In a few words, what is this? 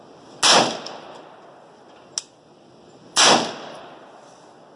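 rifle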